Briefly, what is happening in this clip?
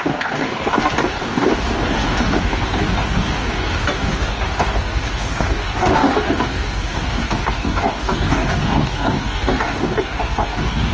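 Heavy earthmoving machinery at work on a stone road bed.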